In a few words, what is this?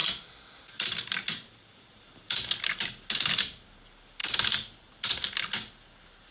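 cassette deck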